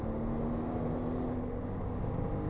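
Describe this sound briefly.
Porsche 911 Turbo's twin-turbo flat-six and road noise heard from inside the cabin while driving hard on a race track.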